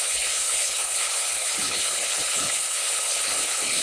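Chicken pieces frying in hot oil in a pot: a steady, loud sizzle.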